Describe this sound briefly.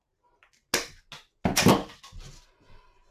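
Bypass secateurs cutting through a willow rod.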